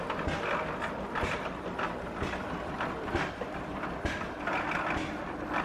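1906 Frick steam traction engine driving past, its exhaust chuffing in a steady beat of about two strokes a second over a continuous mechanical clatter.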